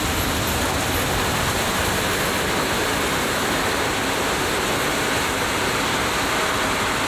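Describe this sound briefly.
John Deere X9 1000 combine harvesting corn while unloading on the go into a grain cart pulled alongside by a Fendt 1050 tractor: a steady, even rush of the machines running, with no single sound standing out.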